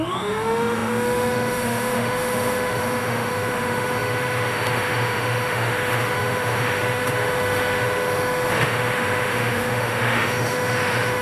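Bissell vacuum cleaner switched on, its motor whine rising in pitch over about a second, then running steadily. The hose nozzle sucks up a pile of dirt and small debris, with crunch of debris rattling up the hose in the second half.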